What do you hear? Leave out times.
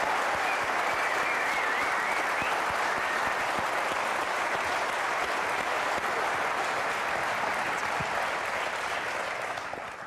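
Studio audience applauding: dense, even clapping that starts suddenly and stays steady, with a few voices calling out over it.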